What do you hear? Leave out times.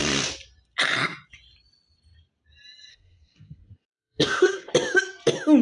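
A woman coughing on purpose in quick harsh runs.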